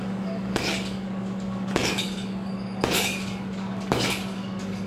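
Boxing gloves striking a heavy punching bag: five jabs, each a sharp thud, about one a second, over a steady low hum.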